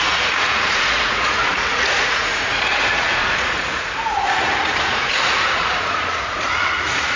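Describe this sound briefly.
Ice hockey play: sharp knocks of sticks and puck.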